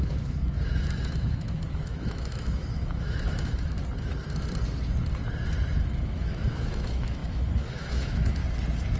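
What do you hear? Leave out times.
Steady low wind rumble on the microphone from riding a bicycle, with light tyre and road noise.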